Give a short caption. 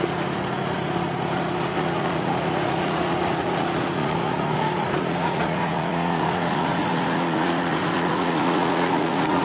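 Small off-road vehicle engine running steadily while under way.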